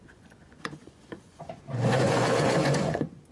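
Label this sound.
sewing machine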